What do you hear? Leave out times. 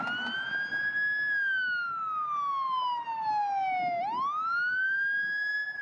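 Fire truck siren wailing over steady road traffic noise.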